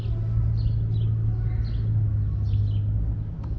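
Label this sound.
bird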